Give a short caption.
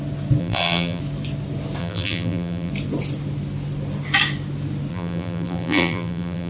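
Metal serving spoons clinking and scraping against ceramic plates and bowls as food is dished out: half a dozen separate short clinks.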